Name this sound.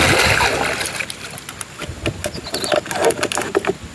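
water splashing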